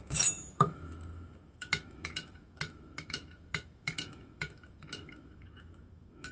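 A metal teaspoon stirring a stimulant solution in a glass jar of water, clinking lightly against the glass about four times a second for a few seconds. One louder, ringing glass clink and a knock come first, about half a second in.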